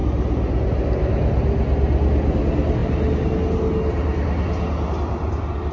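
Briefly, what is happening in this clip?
ScotRail High Speed Train pulling out of the station: the lead Class 43 diesel power car's engine drones loudly as it passes.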